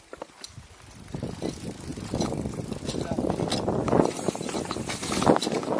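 Mountain bike rolling fast down a dirt trail: a rushing noise of knobby tyres on dirt that grows louder over the first couple of seconds as speed builds, with scattered clicks and knocks from the bike rattling.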